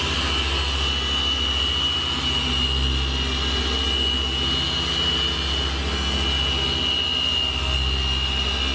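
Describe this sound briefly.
Electric machine polisher running steadily with a high whine over a low hum.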